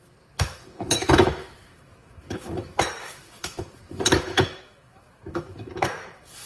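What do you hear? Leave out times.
Hands patting a ball of corn masa flat into a tortilla.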